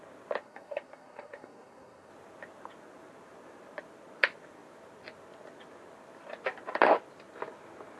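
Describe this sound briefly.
Cardboard and paper packaging handled by hand: scattered clicks, taps and rustles of box flaps, inserts and wrapping, with a few sharper knocks.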